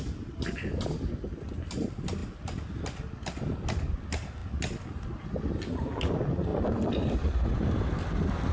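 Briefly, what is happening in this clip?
Wind buffeting the microphone with a steady low rumble.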